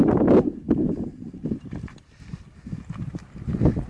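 Mountain bike descending a rocky dirt trail: tyres crunching and knocking irregularly over loose stones, getting louder near the end as the bike comes close.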